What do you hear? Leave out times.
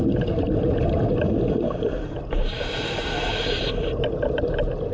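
A scuba diver breathing through a regulator underwater: a hiss on each inhale.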